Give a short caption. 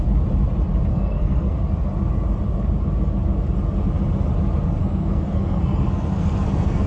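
Cabin noise inside a Mercedes-Benz 1626 NG coach at highway speed.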